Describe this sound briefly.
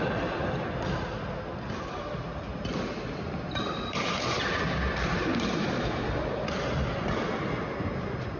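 Badminton rackets striking a shuttlecock during play, sharp cracks at irregular intervals with a short echo of a sports hall. There are a few brief squeaks of shoes on the court floor.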